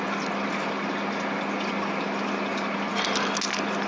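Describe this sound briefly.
Steady low room hum.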